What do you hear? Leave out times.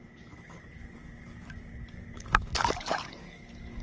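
Water sloshing and splashing close to the microphone, with sharp knocks and rustles of handling. A faint steady whine runs behind them.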